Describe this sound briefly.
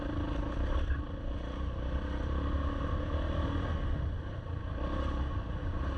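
Off-road dirt bike engine running on a trail ride, its pitch rising and falling with the throttle.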